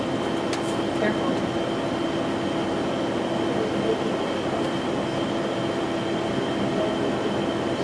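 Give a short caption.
Steady hum of running kitchen machinery: a constant low drone with a faint high whine above it, unchanging in level.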